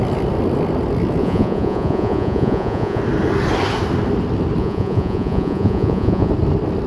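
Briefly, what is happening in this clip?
Steady wind rumble on the microphone of a camera carried on a moving road bike.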